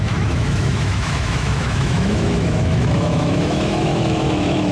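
Lifted Chevrolet pickup's engine revving as the truck churns through a mud hole, its spinning tires throwing mud and water. The engine pitch rises and wavers from about two seconds in.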